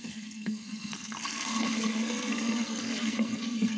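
Water from a garden hose pouring into the plastic bottle of a manual foam sprayer, filling it on top of soapy water. A steady rushing that grows louder over the first couple of seconds, with a few light knocks.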